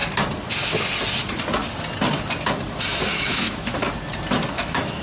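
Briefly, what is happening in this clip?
Wire stripping and twisting machine cycling.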